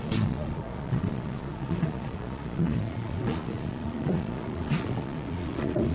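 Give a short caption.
Footsteps on a wooden plank walkway: a string of irregular knocks at walking pace over a low steady hum.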